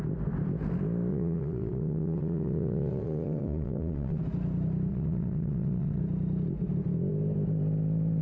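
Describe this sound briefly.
Yamaha MT-09's inline three-cylinder engine through a Yoshimura R55 slip-on exhaust, under way.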